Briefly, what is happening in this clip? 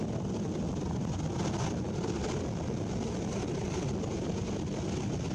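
Ocean surf breaking and washing up a sandy beach as a steady rush of water, with wind buffeting the microphone.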